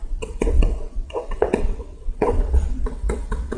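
Pen stylus tapping and scratching on a drawing tablet as words are handwritten: a run of small irregular clicks and short scrapes.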